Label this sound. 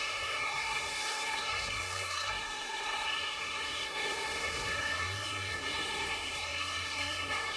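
fire engine siren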